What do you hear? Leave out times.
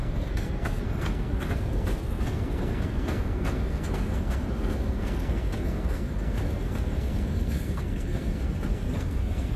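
Freight train hopper cars rolling past: a steady low rumble of steel wheels on rail, with a fast run of clicks as the wheels cross rail joints.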